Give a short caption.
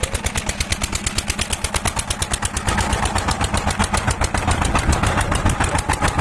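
An engine running steadily close by, a fast even beat.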